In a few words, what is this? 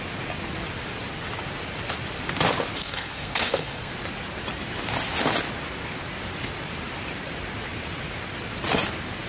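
bamboo knocks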